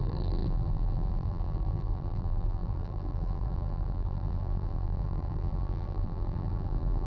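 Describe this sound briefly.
Heavy road traffic: a steady low rumble of vehicle engines.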